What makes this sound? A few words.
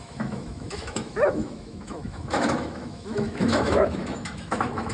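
dog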